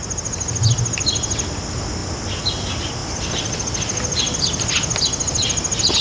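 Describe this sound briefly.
Outdoor ambience: an insect trilling steadily at a high pitch, birds chirping, and a low steady rumble.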